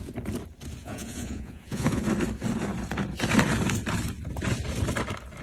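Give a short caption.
A hamster rummaging and digging through dry food mix inside a zip-lock plastic bag.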